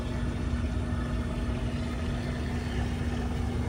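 Pool filter pump motor running with a steady electric hum, over an even wash of moving water.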